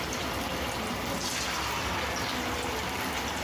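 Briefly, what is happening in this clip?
Marinated chicken pieces deep-frying in hot oil: a steady, vigorous sizzle and bubbling. It surges louder a few times as more pieces go into the oil.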